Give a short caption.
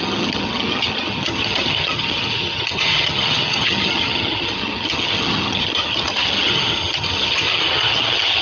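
Rackets hitting a shuttlecock in badminton rallies.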